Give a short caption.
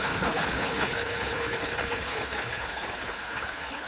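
Metal lathe spinning a welded steel tube in a four-jaw chuck, with the cutting tool scraping and hissing across the welded end in uneven spells.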